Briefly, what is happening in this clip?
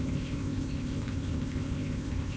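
An engine running steadily with a low hum that slowly fades. Faint bird chirps sound over it.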